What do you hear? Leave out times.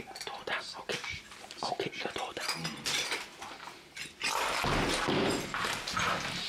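Footsteps crunching over broken glass and debris on a hard floor: a run of short clinks and crackles.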